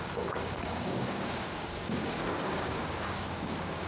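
Steady high-pitched insect chirring, swelling briefly about halfway through, with a few soft footsteps on a bare floor.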